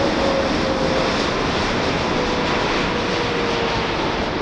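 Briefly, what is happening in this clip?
Boeing 747-8 jet airliner on final approach, its four GEnx turbofan engines giving a steady loud jet rumble.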